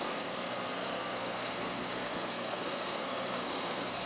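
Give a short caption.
Steady drone of a light sport aircraft's engine and propeller with air rushing over the canopy, heard inside the cockpit in flight. A thin, steady high whine sits on top of the even noise.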